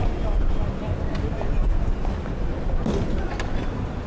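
Street ambience on a pedestrian street: a murmur of passers-by talking, with footsteps clicking on stone paving and a sharper knock about three seconds in.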